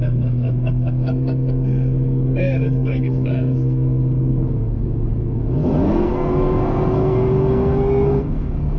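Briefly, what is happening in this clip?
Boosted Ford Mustang Mach 1 V8 heard from inside the cabin, cruising steadily.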